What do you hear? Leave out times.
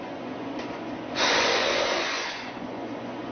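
Milwaukee reciprocating saw running in three bursts.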